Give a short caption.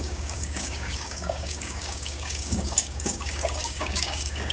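Kitchen tap water running into a stainless steel sink and over a glass dish, splashing as chayote is rubbed and rinsed under the stream. After the water stops, four short sharp clicks follow, like a knife cutting against a wooden chopping board.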